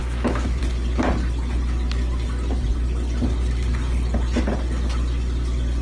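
Water sloshing in clear plastic fish-shipping bags as they are lifted and turned, with two sharp plastic crinkles about a half and one seconds in, over a steady low hum.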